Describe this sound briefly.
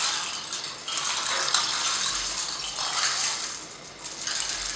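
A 'stream sound' drum (a frame drum filled with loose beads, like an ocean drum) being tilted so the contents roll across the head, a hissing rush in slow swells like a trickling brook.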